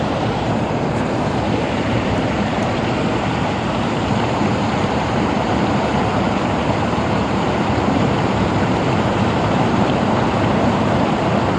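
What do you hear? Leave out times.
Water pouring over a low concrete spillway, a steady rushing noise.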